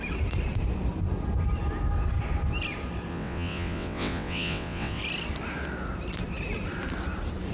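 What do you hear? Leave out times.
Fingers scratching and plucking the dry, hairy fibres of a palm trunk close to the recorder's microphones, giving scattered crisp snaps and rustles.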